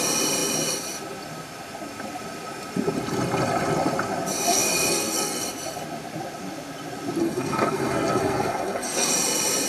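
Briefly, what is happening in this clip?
Scuba diver breathing through a regulator, heard underwater.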